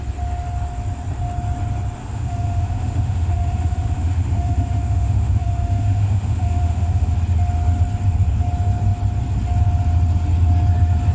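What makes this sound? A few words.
diesel locomotive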